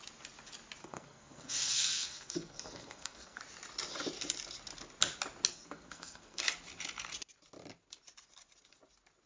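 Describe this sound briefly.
A sheet of origami paper being folded and creased by hand: faint, scattered rustles, crinkles and light taps.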